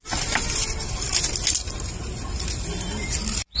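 Oil heating in an iron kadhai over a wood-fired clay stove: a steady low hiss with a few sharp crackles. It starts abruptly a moment in and cuts off just before the end.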